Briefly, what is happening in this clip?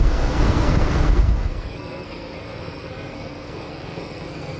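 A car driving along a road, heard as heavy wind and road noise with a steady low hum.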